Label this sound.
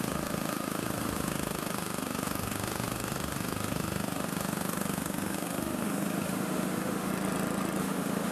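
mill engine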